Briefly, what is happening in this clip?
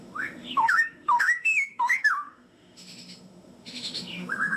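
Straw-headed bulbul singing its rich, bubbling warble.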